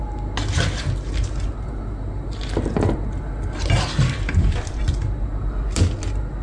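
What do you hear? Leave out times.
A utensil scraping and clinking against a metal frying pan as cooked shrimp are scooped out and dropped onto a plate: about eight separate short scrapes and clinks, spread unevenly.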